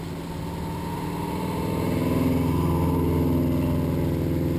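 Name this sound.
car engine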